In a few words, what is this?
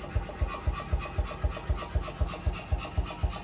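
power hammer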